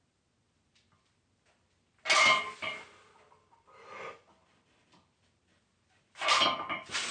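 A man squatting with a loaded barbell in a power rack: a sharp, loud burst a little over two seconds in, a faint short one around four seconds, and a run of sharp sounds near the end. These could be forceful breaths or the bar and plates knocking.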